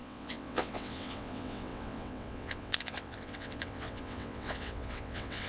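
A few light clicks and taps from a metal laptop hard-drive caddy being handled and lined up at the drive bay: a couple in the first second, a quick cluster about three seconds in and another near five seconds, over a steady low hum.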